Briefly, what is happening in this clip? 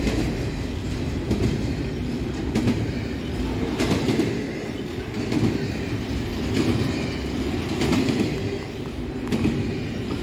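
Freight train cars rolling past: a steady rumble of steel wheels on rail.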